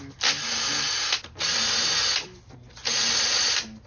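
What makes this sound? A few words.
cordless drill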